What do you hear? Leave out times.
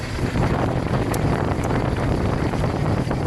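Mountain bike riding fast downhill on loose gravel: a steady rush of wind over the camera microphone and tyres crunching, with the bike rattling over bumps.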